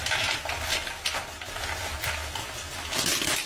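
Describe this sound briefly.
Crinkly snack bags being handled and crisps and cheese puffs tumbling into a plastic serving tray, a dense crackle with many clicks and clatters.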